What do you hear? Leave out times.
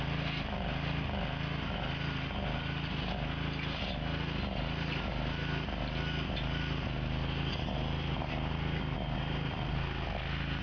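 Cub Cadet garden tractor engine running steadily as it pulls a homemade grader blade on its first test run.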